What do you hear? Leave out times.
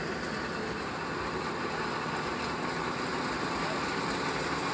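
Wheat thresher running steadily as cut wheat is fed in: a loud, even, unbroken mechanical noise of its engine and threshing drum.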